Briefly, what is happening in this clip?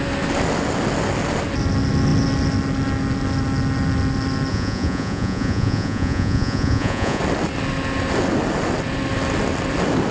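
Quanum Observer FPV plane's electric motor and propeller droning at a steady pitch in flight, with wind rushing over the onboard microphone.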